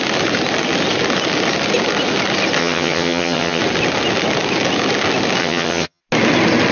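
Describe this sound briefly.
Steady rain falling, a continuous hiss with many fine drop hits.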